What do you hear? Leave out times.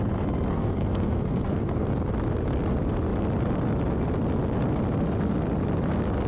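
Van Diemen RF01 Formula Ireland single-seater running, its engine mixed with heavy wind buffeting on the microphone. The sound holds steady throughout, without big rises and falls in revs.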